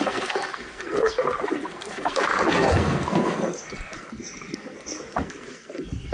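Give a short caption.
Kayak paddle strokes in calm water: the blades dipping, pulling and dripping.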